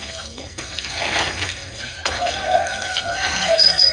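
Chickens clucking faintly, with one long call of about two seconds that rises at its end, and a single sharp click about halfway through.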